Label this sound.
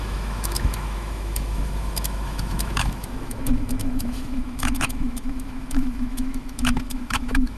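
keyboard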